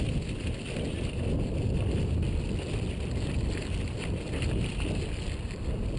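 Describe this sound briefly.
Wind rumbling on a helmet-mounted GoPro's microphone, mixed with the rattle and clatter of a mountain bike riding down a muddy, rocky trail. A few sharp knocks from the bike hitting rocks.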